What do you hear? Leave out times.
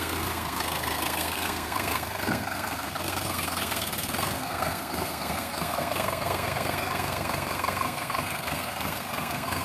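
Sonalika DI 750 III tractor's diesel engine running steadily as it hauls a loaded trolley through deep mud.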